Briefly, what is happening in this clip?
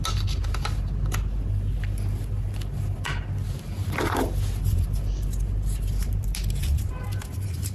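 Light handling noise of a plastic laptop power adapter and its plug attachment: scattered sharp plastic clicks and taps with soft rustling.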